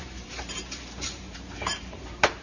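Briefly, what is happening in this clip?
A metal spoon scrapes and knocks against a non-stick frying pan as a thick pepper sauce is stirred.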